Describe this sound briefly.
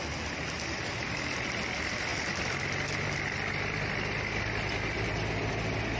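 Stick-welding arc burning steadily as an electrode runs a vertical weld on steel plate.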